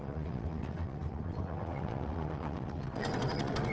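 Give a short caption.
A column of armoured vehicles moving past: engines running under a steady clanking rattle of tracks.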